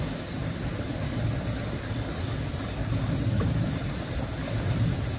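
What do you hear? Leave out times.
A steady, high-pitched chorus of insects shrilling without a break.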